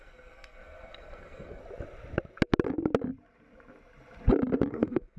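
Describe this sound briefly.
Pool water splashing and sloshing around an action camera as it dips in and out of the water, with muffled underwater gurgling.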